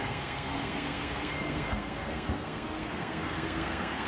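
Hiroshima Electric Railway streetcar running past close by, a steady rumble of wheels on rail with a faint hum from its electric drive.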